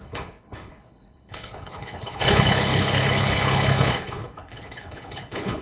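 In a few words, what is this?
sewing machine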